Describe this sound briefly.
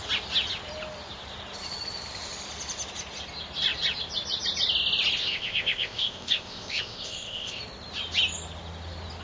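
Small songbirds chirping and chattering: short high chirps and several runs of rapid, high chattering notes, overlapping at times, over a faint steady hum.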